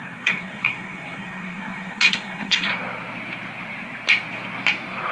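Sharp little metal clicks and taps, some in quick pairs, as a small toothed sprocket is handled and fitted onto the shaft of a 36-volt, 1000-watt electric motor.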